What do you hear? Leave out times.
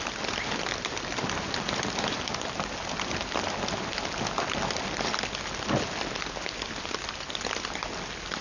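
Steady rain falling through woodland onto leaves, a dense stream of close drops.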